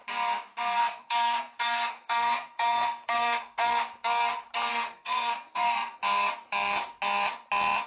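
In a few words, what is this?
fire alarm horn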